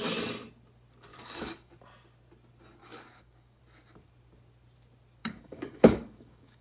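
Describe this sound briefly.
Paper rustling in a few short bursts as the pages of a service manual are leafed through.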